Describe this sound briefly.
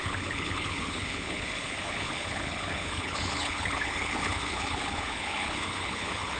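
Go-kart driving at speed, its motor's pitch rising again and again as it picks up speed, under a steady rushing noise.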